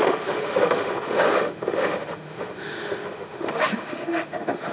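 Plastic model kit sprue being handled and shifted on a tabletop: irregular rubbing and scraping with a few light knocks.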